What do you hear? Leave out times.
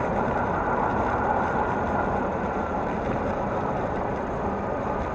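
Car's road and engine noise from inside the cabin, driving on a snow-covered road as a steady rumble.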